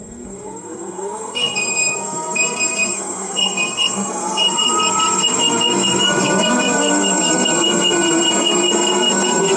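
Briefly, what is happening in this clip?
Gotway RS-19 electric unicycle's hub motor spinning freely with the wheel held off the ground.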